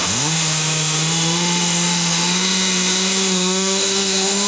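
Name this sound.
chainsaw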